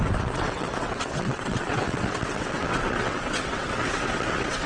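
Steady rain falling, with scattered drops ticking close by, and footsteps on wet, muddy ground.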